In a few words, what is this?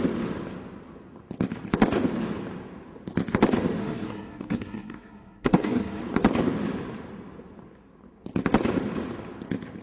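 firework cake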